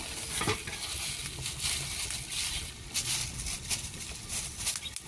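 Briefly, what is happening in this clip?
Maize flour shaken out of a plastic bag into a pot of water for ugali: the bag rustles and the flour hisses, with scattered sharp crackles from the wood fire under the pot.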